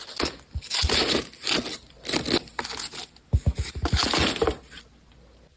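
Indian ringneck parakeet scuffing and crunching the cardboard of a box, in several short crackling bursts, stopping about five seconds in.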